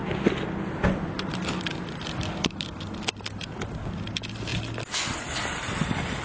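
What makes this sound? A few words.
shopping cart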